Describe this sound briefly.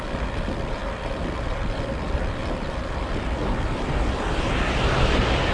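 Wind rushing over the microphone of a bike-mounted camera while the bicycle rides along, with a steady low rumble from the road.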